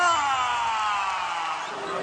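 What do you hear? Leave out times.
A public-address announcer's drawn-out call over arena loudspeakers, ringing in the hall.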